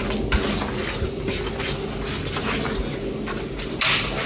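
Someone walking through a doorway into a small room: light footsteps and handling knocks over a steady low hum, then one sharp thud of a door shutting about three and a half seconds in.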